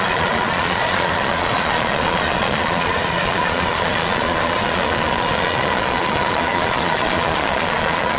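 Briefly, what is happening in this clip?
Freight train cars rolling past, a steady loud rush of steel wheels on rail that holds even throughout.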